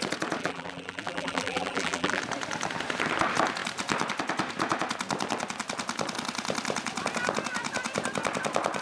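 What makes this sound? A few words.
paintball marker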